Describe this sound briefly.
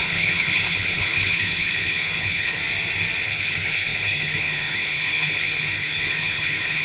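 Snowmobile engine running steadily as the sled travels along a snow trail.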